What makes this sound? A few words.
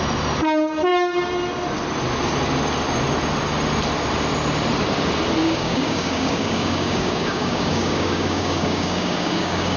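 train horn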